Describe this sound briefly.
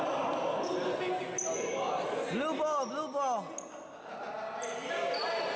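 A basketball being dribbled and bouncing on a hardwood gym floor during live play, ringing in a large echoing hall.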